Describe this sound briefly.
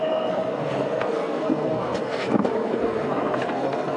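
Instant noodle production line machinery running, with the noodle conveyors giving a steady mechanical din, two steady humming tones, and a few scattered clicks.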